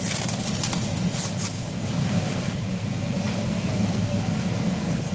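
Steady low background rumble, with a few faint soft taps in the first second or so.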